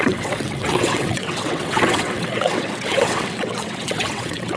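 Kayak paddle strokes, the blades dipping and pulling through the water with splashing.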